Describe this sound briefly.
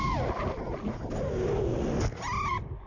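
FPV quadcopter's brushless motors and propellers whining with throttle. The pitch dips, climbs and holds.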